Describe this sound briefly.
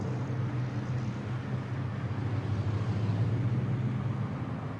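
Bus engines and street traffic.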